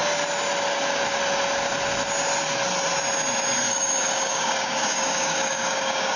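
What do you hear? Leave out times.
Model jet's tuned P180 gas turbine running on the ground: a loud, steady rush with a high whine.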